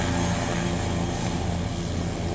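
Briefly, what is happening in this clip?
Propeller engine of a glider tow plane running steadily.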